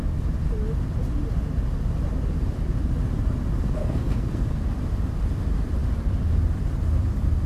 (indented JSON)
{
  "title": "helgoland südhafen - funny girl läuft aus",
  "date": "2014-02-11 16:10:00",
  "description": "funny girl läuft aus dem helgoländer südhafen aus",
  "latitude": "54.17",
  "longitude": "7.90",
  "timezone": "Europe/Berlin"
}